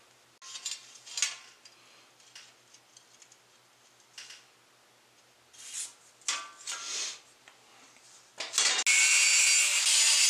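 A few short scrapes of a marker and a steel straightedge being drawn across steel flat bar. About nine seconds in, an angle grinder with a cut-off wheel starts up and cuts into the steel bar, a loud, steady grinding that gets louder a second later as the wheel bites.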